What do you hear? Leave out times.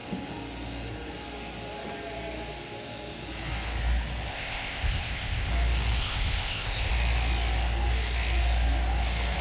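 Electric sheep-shearing handpiece running as a sheep is clipped.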